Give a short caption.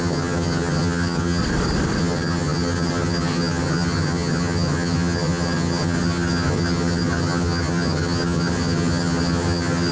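Crickets chirping steadily in a fast, even pulsing trill over a low background hum, with a few faint clicks.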